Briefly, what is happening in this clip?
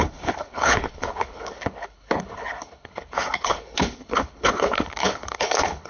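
Clear plastic blister packaging crinkling and crackling as it is handled and opened, with many irregular clicks and taps.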